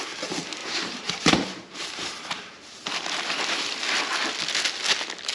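Unboxing sounds: cardboard box flaps being pulled open, with a thump about one and a half seconds in, then a plastic bag crinkling as a wrapped part is lifted out of foam packing.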